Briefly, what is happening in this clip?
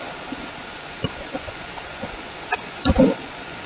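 Sharp clicks of a computer mouse and keyboard, about eight to ten spread unevenly.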